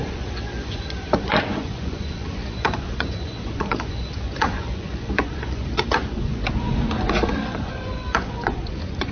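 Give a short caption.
Close-up eating sounds.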